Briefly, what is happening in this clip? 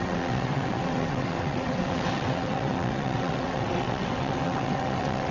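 Milltronic HBM4 horizontal boring mill running a tool change on its 60-station chain tool magazine: a steady mechanical drone with a few steady tones in it.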